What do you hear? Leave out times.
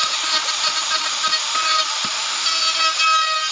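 Electric plunge router running at full speed with a steady high whine as it cuts along a wooden cabinet door frame.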